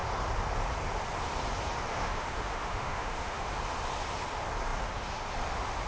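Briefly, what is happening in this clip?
Wind blowing over the microphone: a loud, continuous rushing noise with a heavy low rumble that swells and eases unevenly.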